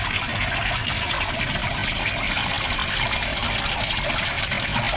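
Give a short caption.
Water running and trickling steadily.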